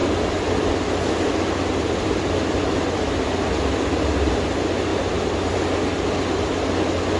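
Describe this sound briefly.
Steady room noise from ceiling fans running, with a low rumble underneath that rises and falls.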